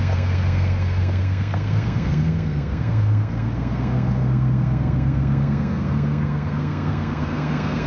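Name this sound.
car engine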